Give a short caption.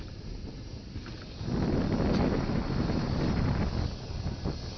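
Alpine coaster sled rolling along its metal tube track.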